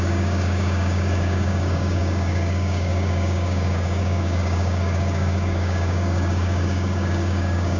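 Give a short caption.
Farmall 656 tractor engine running at a steady, unchanging speed, a deep even drone.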